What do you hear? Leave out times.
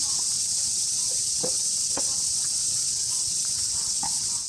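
Steady high-pitched chorus of cicadas in the surrounding trees.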